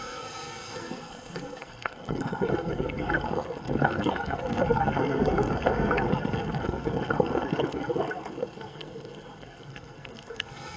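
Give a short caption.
Scuba diver breathing through a regulator underwater: a short hiss on each inhale.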